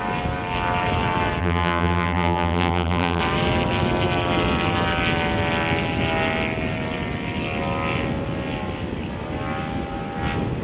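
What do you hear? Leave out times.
Engine of a radio-controlled scale model airplane in flight, its propeller-driven note rising and falling in pitch as the plane manoeuvres overhead.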